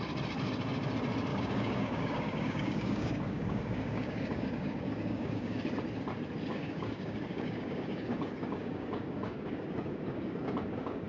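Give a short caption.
Train approaching and passing.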